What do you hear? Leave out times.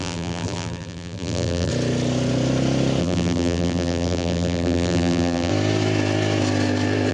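ATV engine pulling hard under throttle while the quad is ridden over grass.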